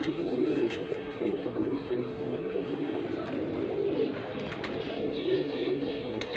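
Domestic pigeons cooing steadily, their low warbling calls overlapping without a break, with a couple of sharp clicks about half a second in and near the end.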